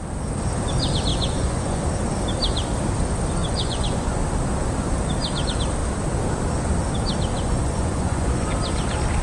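A bird repeating a short call of three to five quick high notes every second or two, over steady outdoor background noise.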